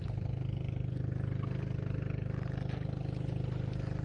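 Small engine running steadily with a fast, even throb.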